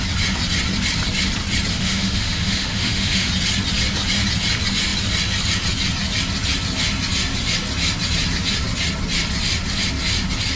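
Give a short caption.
Cou cou (coarse cornmeal and okra) being stirred hard in a pot.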